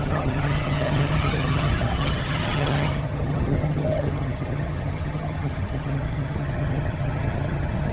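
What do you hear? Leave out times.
Low engine and road rumble heard from inside a car moving slowly through traffic, with people's voices from outside.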